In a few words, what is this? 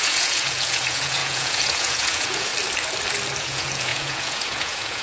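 frying oil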